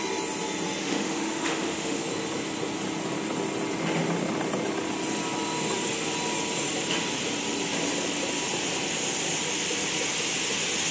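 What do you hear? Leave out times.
Biodegradable granule extrusion line running.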